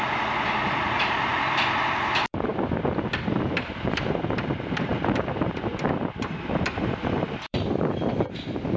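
Construction-site machinery: a mobile crane's engine runs steadily for about three seconds. Then come short, sharp metallic clinks and knocks of steel reinforcing bar being handled over a continuous rumble of machinery. The sound cuts off briefly twice.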